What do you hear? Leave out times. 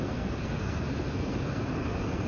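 BMW E30 drift car's M20 straight-six running steadily at speed down a straight, with heavy wind rush over the hood-mounted microphone.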